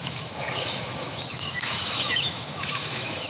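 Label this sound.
campfire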